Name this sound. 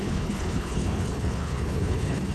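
machinery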